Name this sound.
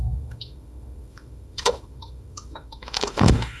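car interior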